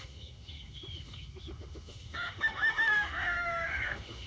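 Chickens clucking in a run of short repeated notes, then a rooster crows once, loud and about two seconds long, starting a little after two seconds in.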